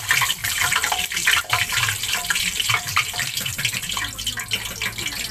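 Hot oil sizzling and crackling around a large chunk of pork belly being deep-fried in a wok for lechon kawali, its skin fried crisp and done.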